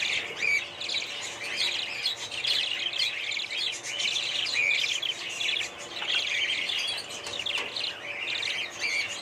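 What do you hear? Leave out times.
A flock of budgerigars chirping and chattering continuously, a dense steady stream of high quick chirps and warbles.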